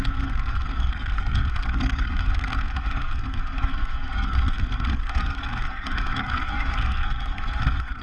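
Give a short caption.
Radio-controlled buggy driving, heard from a camera mounted on the car: the motor whine rises in pitch each time it speeds up, over a heavy, steady rumble from the chassis and tyres as it runs from pavement onto grass.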